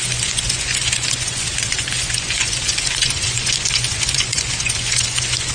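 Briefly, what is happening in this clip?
Falling snow pattering: a dense, irregular stream of tiny ticks and crackles, over a low steady hum.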